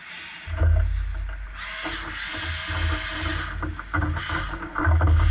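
Electric motors and metal gearboxes of a Huina 1580 metal RC excavator whirring in bursts as it swings, moves its arm and drives on its tracks, with clicks and a sharp knock near the end.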